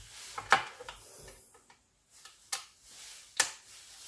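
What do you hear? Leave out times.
Irregular small sharp clicks and taps of a screwdriver on the metal terminal screws and plastic body of a 3-pin plug socket as the cables are fitted and screwed down.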